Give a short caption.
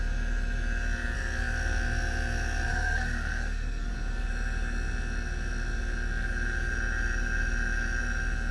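CPS 8 CFM vacuum pump running steadily, evacuating an air-conditioning system toward a deep vacuum.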